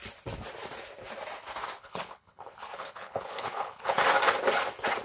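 Rustling and crinkling of plastic and paper packaging being handled, a run of small scrapes and crackles that grows louder and busier in the second half.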